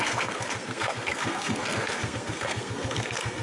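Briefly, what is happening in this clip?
A small engine running with a rapid, even low beat and some rattling over it.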